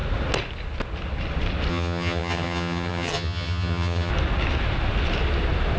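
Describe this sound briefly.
Paintball markers firing.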